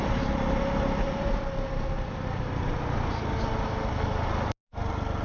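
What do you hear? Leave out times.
Motorcycle engine running steadily while riding, under heavy wind rumble on the helmet microphone.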